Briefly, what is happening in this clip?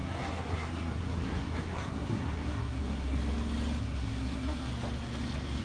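Diesel engines of a Caterpillar excavator and a semi-tractor dump truck running together: a steady low drone whose pitch rises and falls as the machines work.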